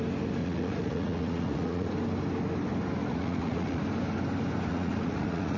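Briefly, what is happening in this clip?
W 210 cold milling machine running: a steady heavy diesel drone with a held mid-pitched whine, unchanging throughout.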